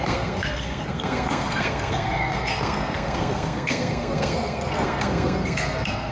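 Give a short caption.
Badminton rally in a large hall: sharp racket strikes on the shuttlecock at irregular intervals, with shoes squeaking on the court floor between shots.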